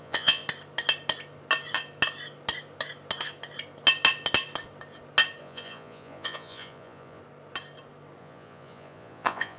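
A spoon scraping and clinking against a plate as chopped vegetables are pushed off it into a glass bowl: a quick run of clinks and scrapes that stops about six and a half seconds in, then a couple more clinks near the end.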